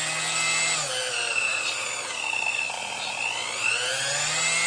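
Sunbeam Mixmaster Model 11 mixer motor running and whining. Its pitch drops about a second in, holds lower, then rises again near the end as the speed dial is turned down and back up. The speed control works again now that the shorted capacitor has been taken out.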